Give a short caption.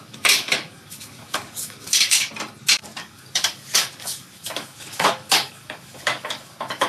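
Wooden slats of a folding bed frame knocking and clattering against each other and the frame as they are lifted and folded up against the headboard.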